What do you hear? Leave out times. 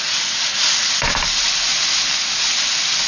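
Diced lamb sizzling steadily in a hot nonstick frying pan as it is stirred with wooden chopsticks.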